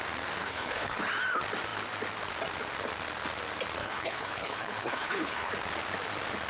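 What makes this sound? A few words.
rain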